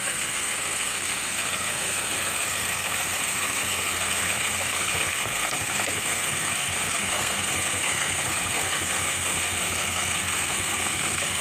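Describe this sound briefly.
Heavy-duty Mitsubishi industrial sewing machine stitching through thick rope, running steadily at speed with a fast stitch rhythm and a few sharp clicks.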